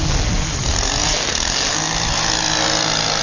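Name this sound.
string trimmer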